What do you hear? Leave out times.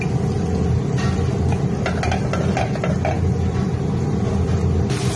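Garlic and parsley sizzling gently in olive oil in a stainless pan, over a steady low kitchen rumble.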